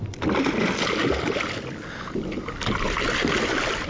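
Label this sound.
water splashing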